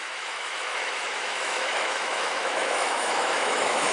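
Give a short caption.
Double-stacked container wagons of an SCT freight train rolling past on the rails.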